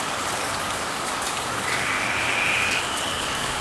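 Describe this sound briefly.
Steady monsoon rain hissing on trees and grass.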